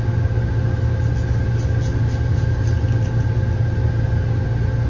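Steady low mechanical hum with a couple of constant tones above it. Over it come a few faint, short scratching strokes from a nail file being worked on a dog's claws.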